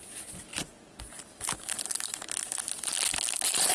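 Foil trading-card pack wrapper being torn open and crinkled by gloved hands: a single tap under a second in, then dense crinkling from about halfway through, growing louder toward the end.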